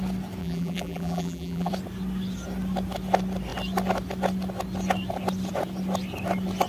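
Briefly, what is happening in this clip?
Small plastic clicks and taps as toy construction-kit parts are handled and a plastic screw is turned in with a plastic toy screwdriver, over a steady low hum.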